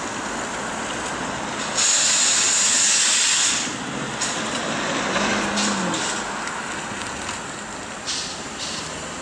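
City street traffic as cars drive past through an intersection. About one and a half seconds in there is a loud hiss lasting nearly two seconds that starts and stops abruptly, and a few short clacks follow later.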